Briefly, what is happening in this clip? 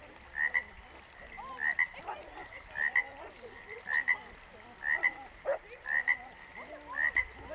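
A frog croaking.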